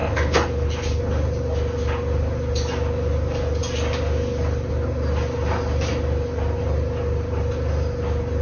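Light kitchen clatter: scattered short clicks and knocks from food being prepared at a worktop, over a steady electrical hum.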